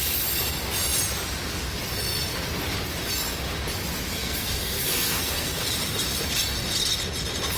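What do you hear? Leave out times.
Freight train passing.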